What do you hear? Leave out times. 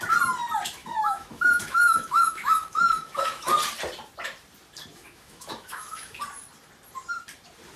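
Five-week-old Siberian husky puppies whining.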